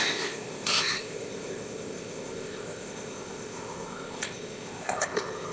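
A spatula scrapes and stirs twice in a metal kadhai of hot oil and frying whole spices. About four and a half seconds in come a few sharp metal clinks of utensils.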